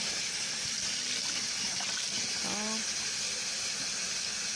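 Kitchen tap running into a pot held in a stainless steel sink: a steady rush of water as the pot fills.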